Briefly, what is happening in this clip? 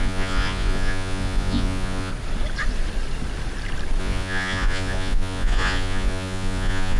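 Reed stems swishing and scraping along a kayak and its camera as the boat is forced through a dense reed bed, over a steady low rumble.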